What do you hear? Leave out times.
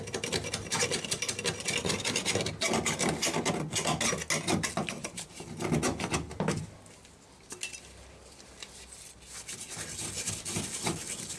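Underseal being scraped by hand off the steel floor pan of a Rover P6, solvent-softened, in quick repeated strokes.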